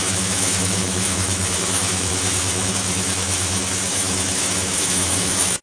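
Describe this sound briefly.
Water pouring from a stainless steel chute into a water tank, a steady rushing hiss, over a low hum and a steady high whine from the running ultrasonic flow equipment.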